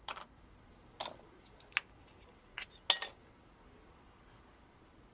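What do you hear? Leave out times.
Irregular sharp clicks and clinks of small resin-and-metal-shaving orgonite pieces being picked up, knocked together and set down on a copper sheet, with quiet between them.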